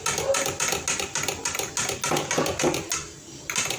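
Metal spoon clinking against the inside of a drinking glass while stirring juice: a quick run of light taps, about four or five a second, that pauses about three seconds in, followed by a few more taps.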